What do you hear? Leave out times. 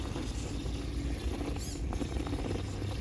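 RC rock crawler's electric motor and drivetrain running at crawl speed, with its tyres scraping and crunching over loose dirt and gravel as it climbs a steep bank.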